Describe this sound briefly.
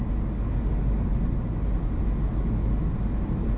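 Car driving along a road: steady low rumble of tyre and engine noise heard from the moving car, with no change in speed or events.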